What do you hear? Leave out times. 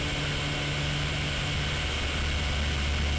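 Blade 130 X radio-controlled helicopter in flight, picked up close by a camera strapped to its frame: its electric motors whine steadily.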